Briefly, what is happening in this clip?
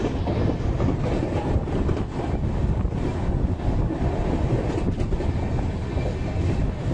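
Running noise of a passenger train at speed, heard from on board: a steady rumble of wheels on rail with clickety-clack and rushing air.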